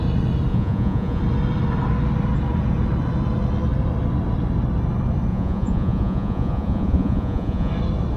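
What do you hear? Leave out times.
Autel EVO II quadcopter's propellers humming faintly and steadily as it hovers and drifts low, over a steady low rumble.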